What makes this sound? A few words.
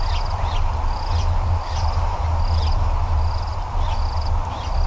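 insect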